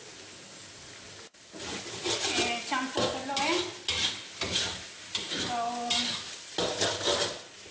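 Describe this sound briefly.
Yellow noodles stir-fried in a wok: steady sizzling while a spatula scrapes, knocks and clatters against the pan again and again, with an egg just cracked into the frying noodles.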